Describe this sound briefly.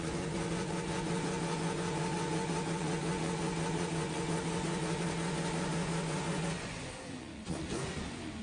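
Swapped V8 engine of an FSO Polonez held at steady high revs during a burnout, tyres spinning and smoking.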